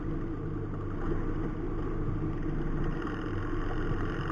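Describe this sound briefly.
Bayliner Capri's 2.3-litre Ford four-cylinder engine with OMC Cobra sterndrive running steadily under way, under a constant rush of wind and water past the hull.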